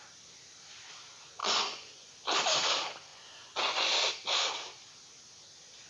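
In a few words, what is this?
sneeze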